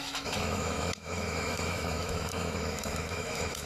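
Newly lit split-wood kindling crackling in a fire pit, with scattered sharp pops, the loudest about a second in, over a low steady rumble.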